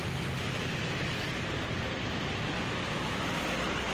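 Steady road traffic noise: the engines and tyres of passing cars, motorcycles and a truck close by, with a low engine hum.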